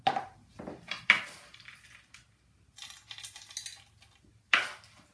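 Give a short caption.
Handfuls of seeds, nuts and dried fruit scooped from a wooden bowl and dropped into a metal heart-shaped mold tray: a string of short clinks and rustles, about eight in all, with a faint steady hum behind.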